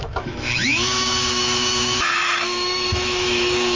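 Handheld rotary tool with a cutting wheel, spinning up with a rising whine about half a second in and then running at a steady high pitch. Around two seconds in, a brief harsh grinding as the wheel bites into a stuck bolt head that is being cut down so it can be turned out.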